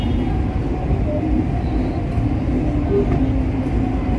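Steady low rumble of city background noise.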